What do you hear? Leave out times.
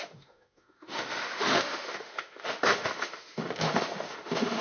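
Dry plaster powder being scooped and spread by hand over a plastic sheet: irregular bursts of rustling, crinkling and scraping, with a few sharp knocks.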